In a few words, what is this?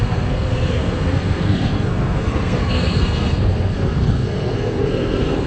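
street traffic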